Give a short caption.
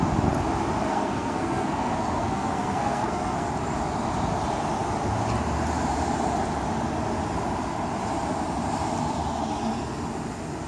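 Steady city traffic noise at an intersection.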